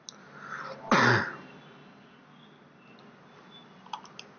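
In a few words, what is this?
computer keyboard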